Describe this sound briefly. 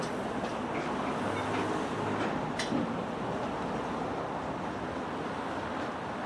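Steady road traffic noise of cars and vans driving past on a city street.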